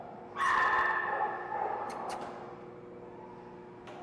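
A dog gives a loud, drawn-out cry about half a second in, holding one pitch and fading over a second or so. A couple of short, sharp sounds follow.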